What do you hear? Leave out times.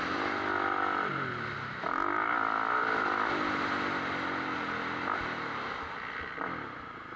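A motocross bike's engine, heard from a camera mounted on the bike, accelerating hard and backing off again and again, its pitch climbing on each of several loud surges, with chassis rattle and clatter from the rough track.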